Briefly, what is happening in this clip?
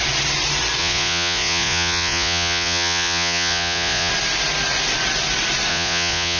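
Corded electric angle grinder starting up and running steadily as it sands and smooths the surface of rough wooden pallet planks, the tone wavering slightly as the disc is pressed and moved over the wood.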